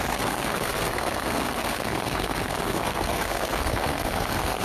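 Steady rain falling, an even hiss dotted with many small drop ticks.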